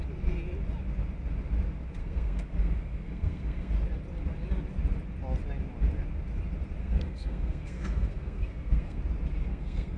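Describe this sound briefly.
Steady low rumble of an airliner cabin with the engines running ahead of takeoff.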